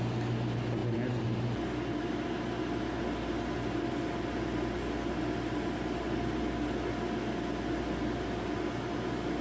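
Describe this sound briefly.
Steady mechanical hum of refrigeration and cooling equipment.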